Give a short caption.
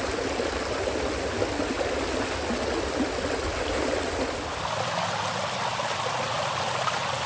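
Shallow creek water running steadily over rocks and through a gold sluice box, with a few light knocks.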